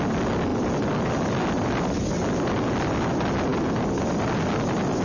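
Loud, steady wind rushing over a phone's microphone on a motorboat under way across open water.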